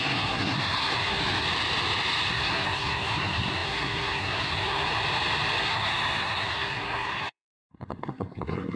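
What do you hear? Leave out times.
Boeing 747-8F's four GEnx turbofan engines running at high power as the jet rolls along the runway: a loud jet roar with steady whining tones.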